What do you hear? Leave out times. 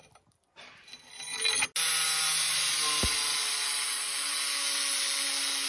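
Angle grinder with a cut-off disc cutting through a steel leaf spring, a steady high-pitched grinding hiss.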